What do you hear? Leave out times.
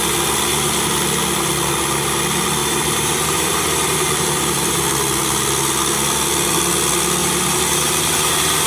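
Kubota M6040 tractor's diesel engine running steadily under load, driving a Maschio rotary tiller through wet paddy mud.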